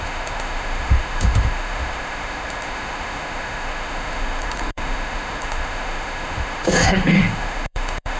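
A person coughs once, short and sharp, about six and a half seconds in, over faint hiss and a few faint computer clicks.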